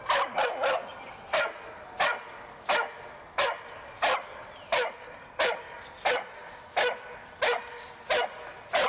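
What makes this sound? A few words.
dog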